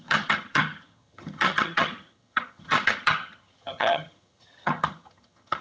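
Irish dance hard shoes tapping on a portable wooden dance floor: sharp toe and heel strikes in quick groups of about three, a group roughly every second.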